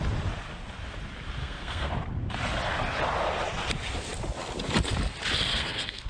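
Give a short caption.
Wind buffeting an action camera's microphone as a ski bike rider descends fast through snow.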